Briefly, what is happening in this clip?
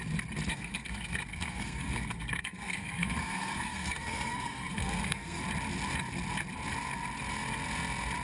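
Off-road desert race vehicle at speed on a gravel track: its engine runs hard in a loud, steady drone over the rumble of the ride.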